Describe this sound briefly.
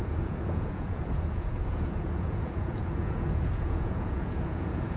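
Steady low rumble of a car heard from inside its cabin, road and engine noise, with three faint ticks spread through it.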